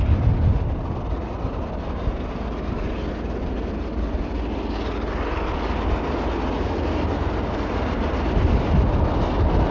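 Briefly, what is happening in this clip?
Mainline diesel locomotive hauling a heavy train of oil tank wagons, its engine working under power in a steady low rumble.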